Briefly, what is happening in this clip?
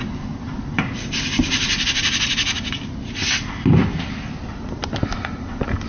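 Seasoning shaken from a spice shaker over a bowl.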